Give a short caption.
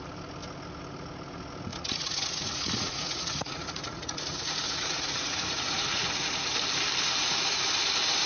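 Tipper semi-trailer unloading.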